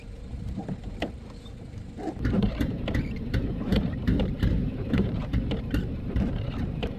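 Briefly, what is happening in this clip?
A steady engine-like hum.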